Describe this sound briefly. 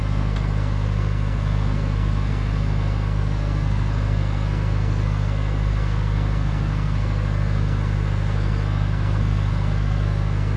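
Boart Longyear DB100 crawler drilling rig's engine idling steadily with a low, even hum.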